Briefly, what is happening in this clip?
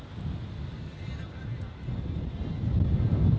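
Wind buffeting the microphone on an open ship's deck: a low, gusting rumble that swells and dips, with faint voices in the background.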